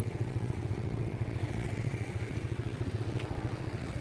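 A motorcycle engine idling close by, a steady low, fast-pulsing putter.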